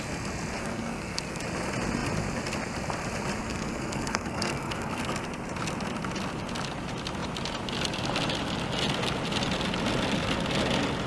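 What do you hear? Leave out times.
Hail and rain pattering on wooden decking and a garden table.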